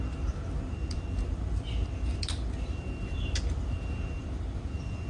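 Plastic parts of a building-block dinosaur figure clicking as they are pressed and snapped together by hand: a few sharp clicks, the loudest about halfway through, over a steady low rumble.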